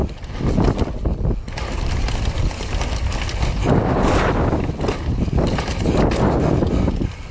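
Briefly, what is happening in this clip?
Wind buffeting the microphone of a camera mounted on a fast-moving mountain bike, over the tyres rolling on a dirt trail and the bike rattling and knocking over bumps.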